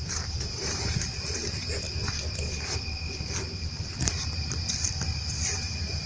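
A steady high-pitched whine over a low hum, with scattered soft clicks and rustles from someone walking while holding the phone.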